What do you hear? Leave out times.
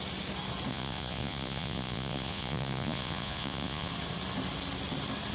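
Black metal band playing live at full volume.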